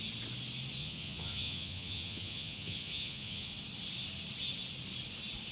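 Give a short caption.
Chorus of summer insects: a dense, steady high-pitched buzz that holds without a break.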